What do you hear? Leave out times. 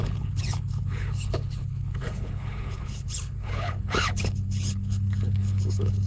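RC rock crawler driven on its Hobbywing Fusion SE brushless motor, whining and squealing in short irregular spurts as it crawls, with scraping, all over a steady low hum.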